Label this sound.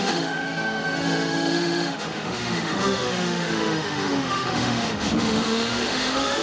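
race car engine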